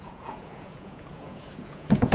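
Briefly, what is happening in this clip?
Wooden rolling pin rolling pie-crust dough on parchment over a wooden counter, with scattered knocks and taps.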